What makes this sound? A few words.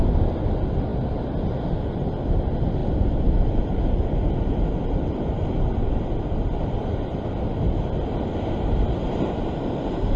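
ocean waves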